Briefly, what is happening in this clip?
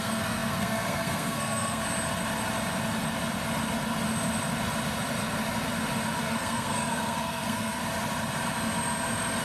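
Claas Lexion 770 TT combine harvester running steadily while harvesting rapeseed: a constant engine and threshing-machinery drone with a thin, steady high whine above it.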